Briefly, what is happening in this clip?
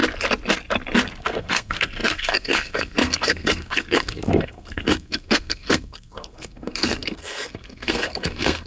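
Close-miked ASMR eating: crunchy, wet chewing of sauced fried chicken and kimchi.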